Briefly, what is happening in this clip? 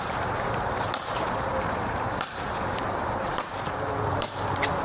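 Ka-Bar Becker BK9 bowie knife chopping into a fallen dead log.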